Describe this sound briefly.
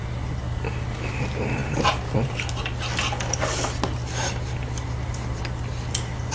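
Soft, scattered chewing and mouth sounds of eating muffins, with small clicks, over a steady low hum.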